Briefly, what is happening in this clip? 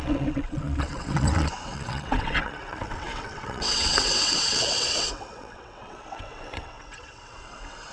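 Scuba diver breathing through a regulator underwater.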